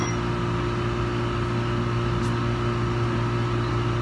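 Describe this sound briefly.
Steady machine hum, a low drone with a few fainter higher tones, like a fan or air-conditioning unit running.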